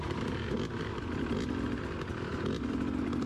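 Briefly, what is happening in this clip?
Dirt bike engine running, its revs rising and falling again and again.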